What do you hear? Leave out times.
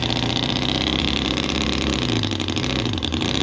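Microcosm R28 model 45-degree V-twin petrol engine (4.3 cc) running fast and loud on the bench.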